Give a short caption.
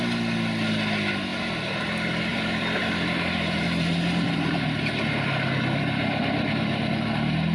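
Passenger coaches rolling past close by.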